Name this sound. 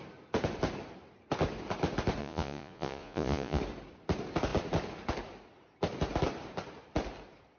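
firecracker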